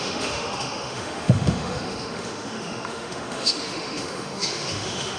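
Sharp, sparse clicks of a table tennis ball striking a bat or the table, over the steady background noise of a sports hall, with a dull low thump a little under one and a half seconds in.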